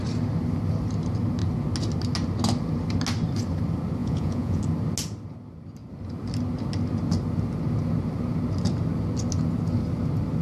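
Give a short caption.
Lego bricks clicking and snapping as pieces are pressed onto a small Lego car and handled on a table: irregular sharp plastic clicks, a few louder ones, over a steady low background hum.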